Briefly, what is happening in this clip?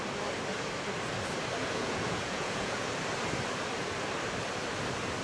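Heavy storm surf breaking and churning against rocks and shore.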